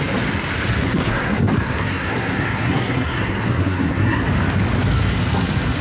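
Car driving through standing floodwater in heavy rain: a steady rushing of tyres throwing up spray, with rain and wind noise, heard from inside the car.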